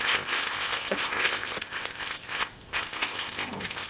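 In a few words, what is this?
aluminium foil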